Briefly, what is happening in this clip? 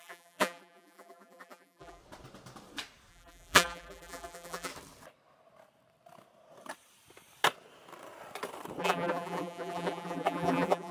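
Skateboard wheels rolling on concrete and asphalt, broken by many sharp clacks of the board popping and landing.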